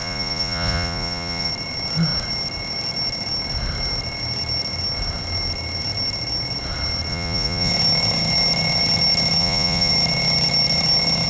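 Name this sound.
alarm clock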